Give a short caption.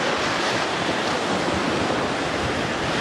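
Sea surf breaking on a sandy beach: a continuous rushing wash that swells and eases as the waves come in.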